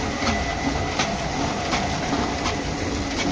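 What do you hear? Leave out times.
Single-colour sheet-fed offset printing press running, printing sheets.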